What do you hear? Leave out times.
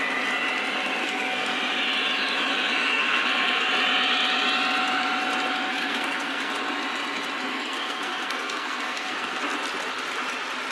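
Lionel O gauge model train, BNSF SD70MAC diesel locomotives pulling a string of tank cars: a steady mechanical whir of motors and gears with a fast, even rattle of wheels on the track.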